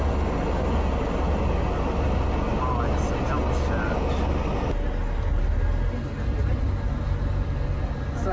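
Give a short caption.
Double-decker bus engine running as the bus drives along, heard from inside the upper deck: a loud, steady low drone with a regular throb, under faint background voices.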